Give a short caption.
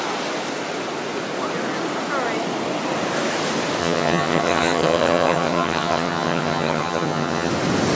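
Surf breaking and churning over rocks at the foot of a cliff: a steady rush of water, with wind on the microphone.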